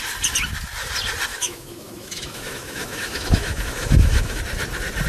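Flour being rubbed and shaken through a fine mesh sieve by hand, a scratchy swishing hiss. Two dull low thumps come a little past the middle, the second the loudest.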